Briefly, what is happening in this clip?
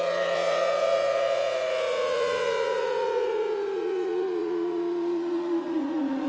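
Federal Signal Thunderbolt 1000T rotating outdoor warning siren: it winds up quickly to a steady, very loud tone that swells and fades as the horn rotates.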